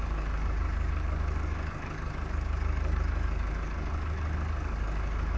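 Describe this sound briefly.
Powertrac Euro 55 tractor's diesel engine idling steadily.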